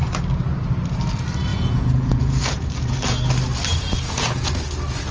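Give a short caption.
Sharp, irregular crackling and crinkling of a shiny foil gift bag and its plastic wrapping as it is handled and torn open, over a steady low rumble.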